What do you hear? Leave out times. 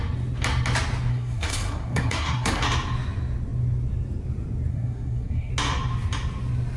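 A steady low hum under irregular knocks and taps.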